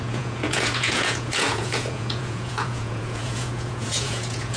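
Rustling and crinkling as a makeup wipe is pulled out and handled: a cluster of short, scratchy bursts in the first two seconds, then a few fainter ones.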